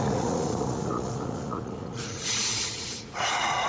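A person breathing close to the microphone: a fading rush of breath, then two noisy breaths, the second louder, starting about two seconds and three and a half seconds in.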